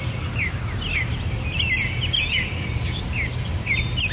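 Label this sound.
birds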